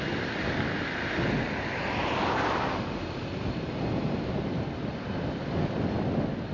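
Road and wind noise from a car being driven: a steady rush that swells about two and a half seconds in and falls away again.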